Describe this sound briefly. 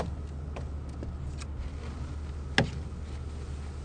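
Screened wooden bee package being tipped and knocked against a wooden hive body to shake the bees out.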